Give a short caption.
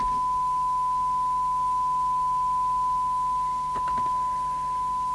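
A Radiomobile CB201 FM CB radio's speaker giving a steady, pure tone of about 1 kHz.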